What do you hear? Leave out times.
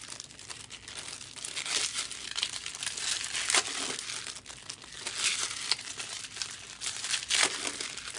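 Foil wrappers of baseball card packs crinkling and tearing as packs are ripped open and handled, in irregular clusters of crackle with short lulls.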